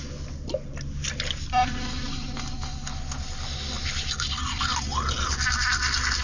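Teeth being brushed with a toothbrush: quick repeated scrubbing strokes of the bristles, over a steady low hum.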